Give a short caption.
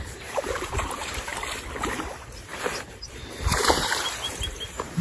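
A hooked bass splashing and thrashing at the pond's surface as it is reeled in toward the bank.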